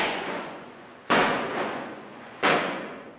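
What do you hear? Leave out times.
A heavy trash bag of clay slammed again and again onto a bare floor.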